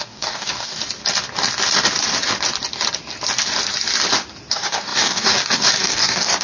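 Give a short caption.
A plastic snack bag crinkling and rustling in irregular bursts as a small dog bites, noses and tosses it, with a few brief pauses.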